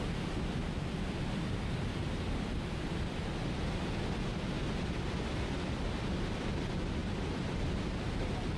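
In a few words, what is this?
waterfall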